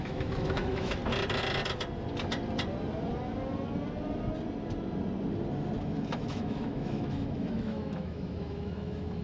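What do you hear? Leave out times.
Grimme GL 32B potato planter working behind a Fendt 828 Vario tractor: steady machinery running with scattered clicks and knocks and tones that slide up and down in pitch.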